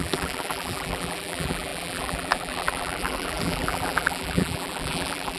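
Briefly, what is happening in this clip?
Wind buffeting the microphone over the wash of surf on a beach.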